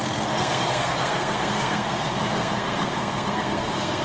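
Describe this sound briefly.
A Direct Rail Services Class 37 diesel locomotive.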